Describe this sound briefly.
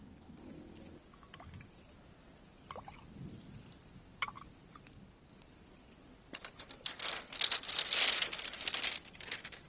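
Long bamboo poles clattering and knocking together as they are handled.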